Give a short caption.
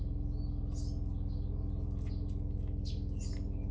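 Eurasian tree sparrows chirping, many short high chirps in quick succession, over a steady low hum.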